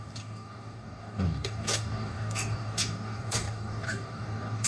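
Close-miked mouth sounds of eating: irregular wet smacks and sharp clicks, about one a second, from chewing and finger-licking, over a low steady hum.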